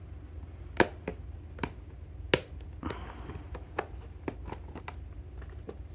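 Hands handling small containers and lids: a series of about nine sharp clicks and taps, the loudest about two seconds in, with a brief rustle just after it.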